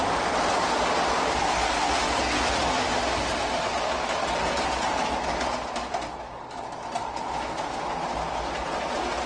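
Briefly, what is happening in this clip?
Lionel postwar O-gauge model trains, including Alco F-A2 diesel units, running on three-rail tubular track with a steady running noise.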